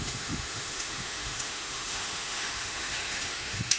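Bok choy and white beech mushrooms sizzling in hot oil in a frying pan as they are stir-fried, a steady hiss with low knocks and a few sharp clicks of the utensil against the pan, the sharpest a little before the end.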